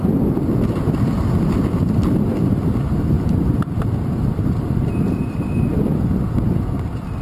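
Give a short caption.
Steady rumble of a bicycle rolling along a paved path, picked up by a handlebar-mounted action camera: wind buffeting the microphone and tyre and road noise.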